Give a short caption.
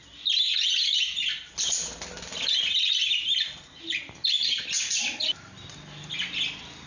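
Several caged budgerigars chattering and chirping busily without pause.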